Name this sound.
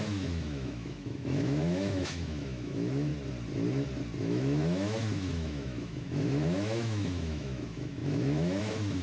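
motorcycle engine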